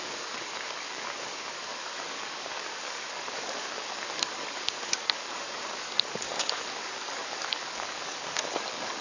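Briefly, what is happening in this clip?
Steady rain falling, an even hiss with scattered sharp ticks of single drops landing close by.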